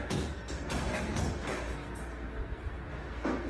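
A few scattered knocks and clunks of things being handled, most of them in the first second and a half and one more near the end, over a steady low hum.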